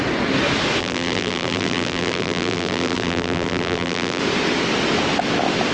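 Steady rushing noise of wind and city street ambience on a body-worn action camera's microphone, with one short sharp click about five seconds in.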